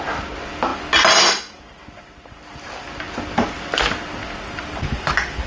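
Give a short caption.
Kitchen clatter: dishes and cutlery clinking and knocking in a few separate strikes.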